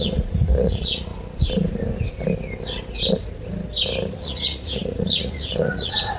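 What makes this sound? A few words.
bird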